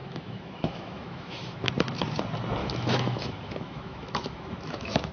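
A key slitting the packing tape along the seam of a cardboard box: scraping and crackling of tape and cardboard, with irregular clicks and knocks, busiest from about one and a half seconds in.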